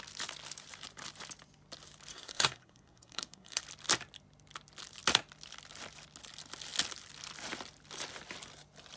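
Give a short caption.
Thin clear plastic bag crinkling and tearing as it is handled and opened, with sharp crackles. A few faint small clicks come first.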